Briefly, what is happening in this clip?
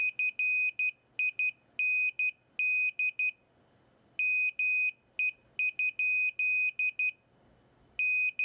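Piezo buzzer driven by an Arduino-compatible board sending a repeating Morse code message: one steady high-pitched beep keyed on and off in short dots and longer dashes, with brief pauses between letters and words.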